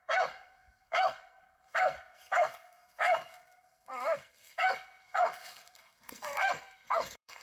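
A squirrel-hunting dog barking steadily, about eleven sharp barks spaced roughly three-quarters of a second apart, turning weaker and less regular near the end. This is the kind of steady barking a squirrel dog gives at a tree.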